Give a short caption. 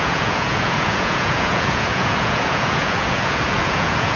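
Steady, even rushing noise of flowing river water, with no distinct events, and a faint thin high tone above it.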